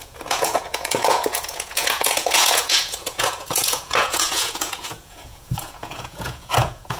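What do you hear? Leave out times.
Plastic packaging crinkling and crackling as a small battery box is unwrapped and opened.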